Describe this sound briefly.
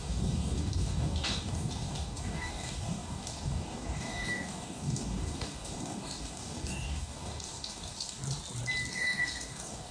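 Loaded ballast wagons rolling slowly past on wet track in the rain: a low rumble of wheels on rails with scattered clicks and a few brief high squeaks, over the steady hiss and patter of rain and running water.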